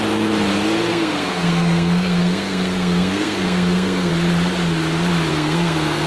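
Jeep Wrangler engine working under load through deep mud and swamp water, its revs rising and falling, with mud and water splashing against the tires and body.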